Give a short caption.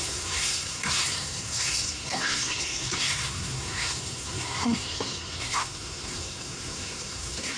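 Flat spatula stirring and scraping chunks of taro root through thick masala in a kadhai, a run of irregular scrapes and taps against the pan, with light sizzling of the masala frying underneath.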